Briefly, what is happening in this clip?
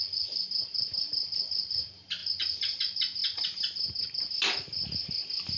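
A cricket trilling at a high pitch in long, evenly pulsed runs broken by short pauses, with scattered clicks and smacks from a dog eating off a plate.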